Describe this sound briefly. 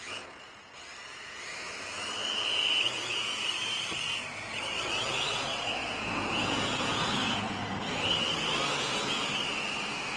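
Kaideng K70C quadcopter's electric motors and propellers whining, the pitch wavering up and down with the throttle.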